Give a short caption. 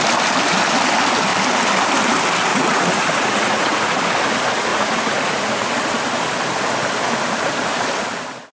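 Shallow woodland brook running over rocks.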